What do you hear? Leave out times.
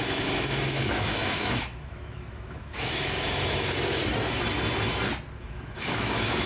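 Compact cordless drill running in three bursts.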